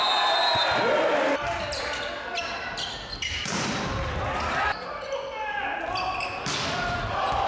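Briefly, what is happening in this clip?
Volleyball rallies in a sports hall: players' voices shouting and calling over the thuds of the ball being hit, with short high tones several times.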